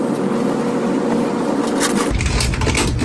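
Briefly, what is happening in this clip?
Scattered light clicks and clinks of tools and small metal engine parts being handled and set down, at an irregular pace.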